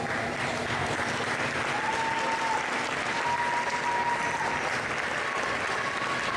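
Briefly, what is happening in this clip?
Crowd of spectators applauding steadily, with a few voices calling out over the clapping, as a round of an amateur boxing bout ends.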